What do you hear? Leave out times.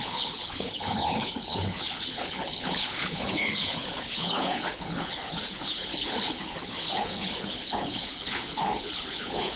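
Dogs barking on and off in many short, irregular barks.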